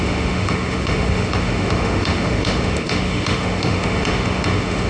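Light, evenly spaced ticking, about two and a half ticks a second, over a steady low hum.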